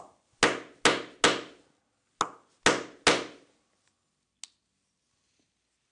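An oblong slot punch driven through thick cowhide belt leather with a mallet, cutting the slot for the buckle tongue. A light tap comes first, then two runs of three hard blows, each with a short ring.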